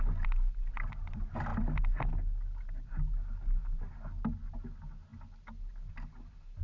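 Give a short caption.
Small wooden outrigger canoe at sea: a steady low rumble of water and wind against the hull, with scattered knocks and clicks as the fisherman handles his line and jig on the boat.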